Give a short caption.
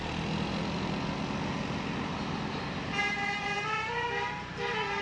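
Road vehicles running on a bend.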